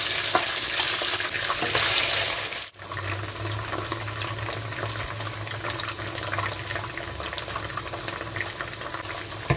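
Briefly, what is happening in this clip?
Cubed tofu hitting hot oil in a frying pan and sizzling loudly.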